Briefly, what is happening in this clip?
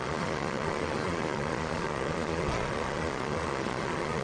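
Inside the cab of a Toyota Dyna truck driving at steady speed: its 14B 3.7-litre diesel engine drones steadily under road and wind noise.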